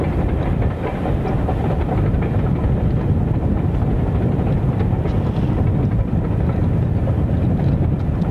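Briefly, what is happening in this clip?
GWR 4200-class 2-8-0 tank steam locomotive No. 4277 working its train away along the riverside, heard as a steady low rumble.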